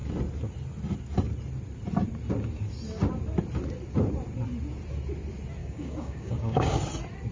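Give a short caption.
Clay roof tiles being handled and set back into place: scattered clinks and knocks of tile against tile.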